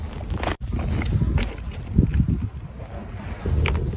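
Footsteps crunching on railway ballast stones: irregular short crunches and knocks over a low rumble, broken by a brief dropout about a second in.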